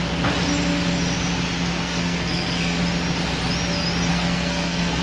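Excavator's diesel engine running at a steady pitch, with a single faint clank about half a second in.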